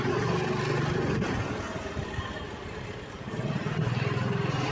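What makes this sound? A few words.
motorbike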